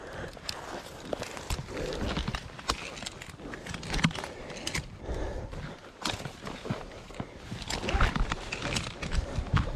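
Irregular rustling, scraping and clicking of a tree climber moving on his rope: climbing lines and carabiner knocking and clothing brushing against the body-worn microphone and the tree trunk.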